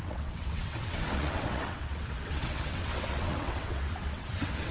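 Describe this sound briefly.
Small Lake Ontario waves repeatedly washing onto a pebble shore, with wind rumbling on the microphone.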